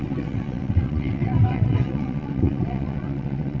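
Steady low rumble with faint voices behind it.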